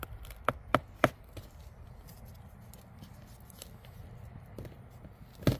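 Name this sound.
drill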